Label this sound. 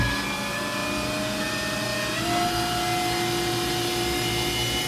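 electric motor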